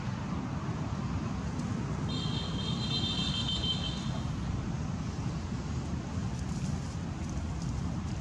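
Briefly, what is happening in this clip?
Steady outdoor background noise with a low motor-like hum, much like distant traffic.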